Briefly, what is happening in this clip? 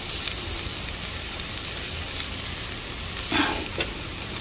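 Beef sizzling steadily on a wire grill rack over charcoal.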